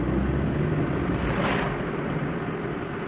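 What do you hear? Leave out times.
A car driving along a road, heard from inside the cabin through a windscreen-mounted camera: steady road and engine noise.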